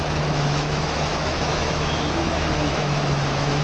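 Heavy rain falling with a steady, even hiss, over the low, steady hum of traffic engines running through a flooded street.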